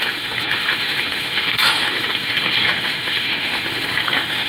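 Pork adobo sizzling in a metal wok as its soy-vinegar sauce cooks down, stirred with a metal spoon that scrapes and clinks against the pan, with one sharp clink a little under two seconds in.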